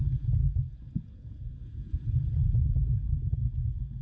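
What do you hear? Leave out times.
Water noise heard through an underwater camera.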